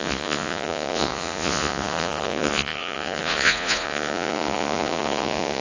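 Mountain stream rushing steadily, with footsteps crunching through snow and brush and a few sharp clicks and snaps.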